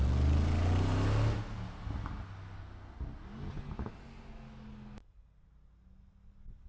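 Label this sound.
car engine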